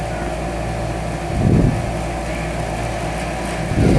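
Wooden spatula stirring onions and spices in a metal pressure cooker, with two soft scrapes about two seconds apart over a steady low hum.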